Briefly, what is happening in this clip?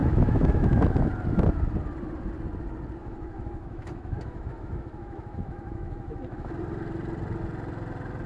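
Honda Cross Cub's air-cooled single-cylinder engine running on the move, picked up by the drive recorder's remote-mounted mic.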